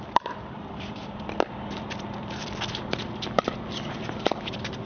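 Pickleball rally: sharp pops of paddles striking the plastic ball, a handful of hits a second or so apart with the loudest about half a second in, along with shoes moving on the hard court. A steady low hum runs underneath.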